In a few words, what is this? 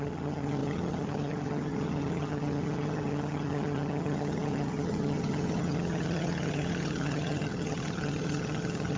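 lawn mower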